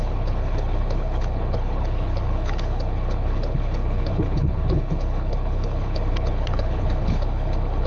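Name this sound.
car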